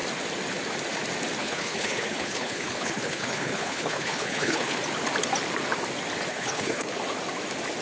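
Fast-flowing river current rushing steadily, with a few faint clicks around the middle and again near the end.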